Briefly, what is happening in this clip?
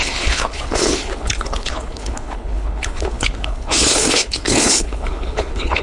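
Close-miked noodle eating.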